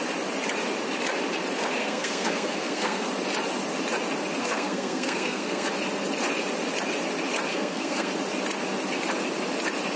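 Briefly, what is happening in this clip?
Cold pilger mill running, rolling a steel tube: a steady, loud mechanical clatter with dense fine ticking throughout.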